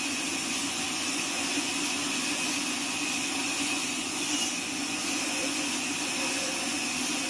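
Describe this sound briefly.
Horizontal band sawmill running steadily as its band blade cuts lengthwise through a neem log, a constant, unchanging machine noise.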